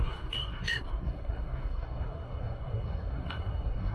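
Metal serving spoon clinking against a steel platter and ceramic plates as rice is served: three sharp clinks in the first second and one more about three and a half seconds in, over a steady low hum.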